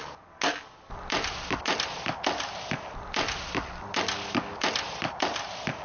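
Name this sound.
clicks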